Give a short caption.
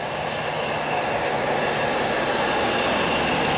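A tour bus's diesel engine pulling up a grade, growing steadily louder as the bus approaches and passes close by, with a steady low engine note and a high whine over it.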